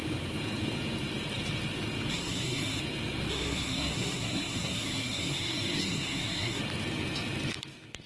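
Steady low rumble and hiss of background noise, with faint steady high-pitched tones above it. A few sharp clicks come near the end, and the background drops away abruptly.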